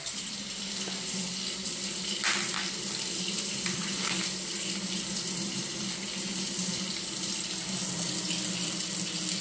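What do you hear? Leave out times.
Kitchen faucet running steadily into a stainless steel sink.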